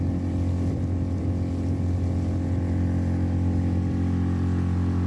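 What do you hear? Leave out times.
Yamaha 4 hp long-shaft outboard motor running steadily at cruising throttle and pushing an inflatable boat along at speed, its pitch holding steady with no revving up or down.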